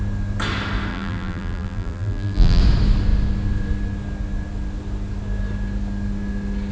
duisburg, am schürmannshof, zeche, kraftzentrale
in der kraftzentrale auf dem duisburger zechengelände, riesige, leere industriehalle, zwei arbeiter beschäftigen sich mit einem 70er jahre fahrzeug, das brummen der hmi lampen, schritte
soundmap nrw
social ambiences/ listen to the people - in & outdoor nearfield recordings